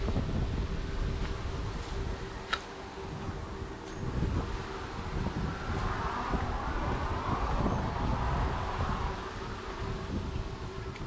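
Strong wind buffeting the microphone: a loud, uneven rumble that gusts and eases, with a faint steady hum underneath.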